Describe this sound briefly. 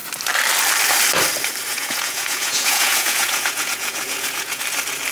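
Rolled oats poured from a paper bag into a cup: the bag crinkles as it is handled.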